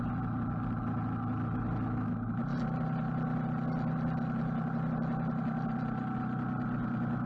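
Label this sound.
motorcycle engine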